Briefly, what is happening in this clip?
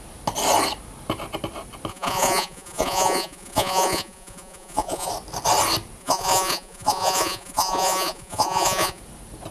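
Steel pocket-knife blade being stroked across the fine 240-grit side of a wet sharpening stone, giving a rasping scrape with each stroke.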